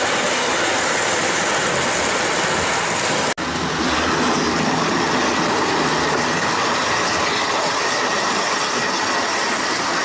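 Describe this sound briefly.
HO-scale model train, a Jouef BB 67349 locomotive hauling passenger coaches, running past close by: a steady rattle of its wheels rolling over the track. The sound breaks off abruptly a couple of times.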